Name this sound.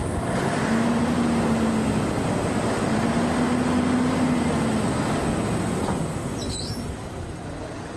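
crane engine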